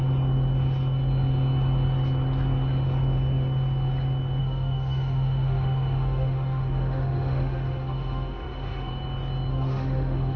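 DEWALT Powershift battery-powered concrete power screed running, a steady vibrating hum as it is pulled across wet concrete to level the slab, easing off briefly about eight seconds in.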